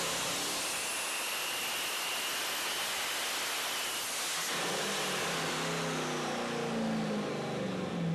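Loud 427 cu in twin-turbo small-block Chevy making a full-throttle pull on an engine dyno, with a high turbo whine climbing and holding. About four and a half seconds in, the pull ends: the whine drops away in falling pitch as the turbos spool down and the engine revs come back down.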